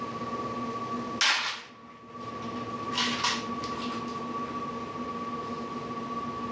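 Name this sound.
machine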